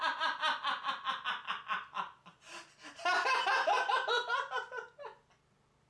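A man laughing hard in rapid bursts, about five a second, that fade away, then a second, shorter fit of laughter.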